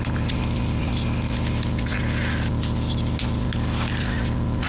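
A dual-tip marker scratching faintly on paper, with a few light clicks of the pen, over a steady low hum.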